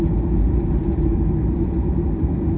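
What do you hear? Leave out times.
Cabin noise of a Boeing 737-800 taxiing, heard from inside the cabin: a steady low rumble from the CFM56-7B engines at taxi power and the rolling aircraft, with little change throughout.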